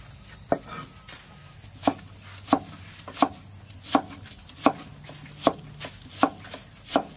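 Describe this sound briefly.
Cleavers chopping watermelon rind on wooden chopping boards.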